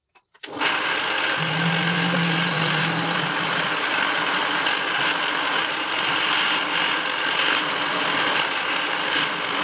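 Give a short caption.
Drilling machine running as a twist drill bores through a metal block.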